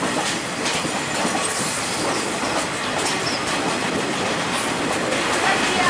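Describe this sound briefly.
A passenger train running along the track, heard from inside a carriage: a steady rattling rumble with the clatter of the wheels over the rails.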